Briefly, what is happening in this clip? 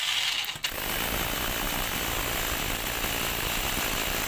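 Mitsushi electric rotary hammer drill in hammer-drill mode, boring holes into a concrete floor with a masonry bit. It runs in long stretches and stops briefly between holes.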